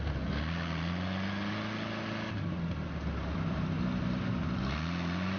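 UAZ Bukhanka van engine revving in repeated surges under load in deep mud, pitch climbing and dropping three times. A rushing noise rises and falls with the revs.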